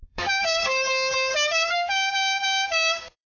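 A loud, buzzy horn sounding a short tune of held notes that step down and back up in pitch. It starts abruptly and cuts off suddenly near the end.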